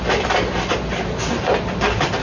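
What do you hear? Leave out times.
Rummaging in the bottom drawer of a makeup tote: small makeup items and plastic containers knocking and clicking against each other, a few sharper clicks among them.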